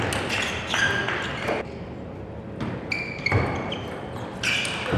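Table tennis rally: a celluloid ball being struck back and forth, a run of sharp irregular pocks from bats and table. Short high-pitched squeaks come in the second half.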